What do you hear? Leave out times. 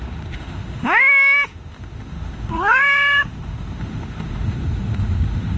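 Grey tabby-and-white cat meowing over and over.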